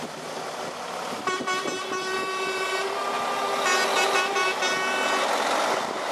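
Trucks driving past with a horn sounded twice, high-pitched blasts of about a second and a half each, over the trucks' running engines.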